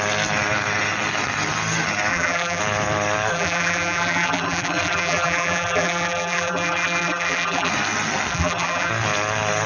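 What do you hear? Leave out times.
Two-stroke petrol brush cutter running at high revs, its engine note wavering up and down as the line cuts through thick grass and weeds.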